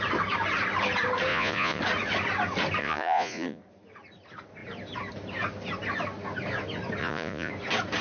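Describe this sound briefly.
A flock of broiler chickens clucking and peeping all together.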